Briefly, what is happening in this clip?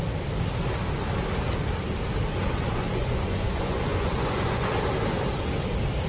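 Steady rush of water pouring through a dam spillway: an even, unbroken roar of falling and churning water.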